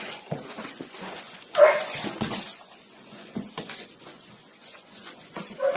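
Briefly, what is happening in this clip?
A dog giving short yips and whimpers, about ten separate calls at irregular intervals, with small clicks and shuffling between them.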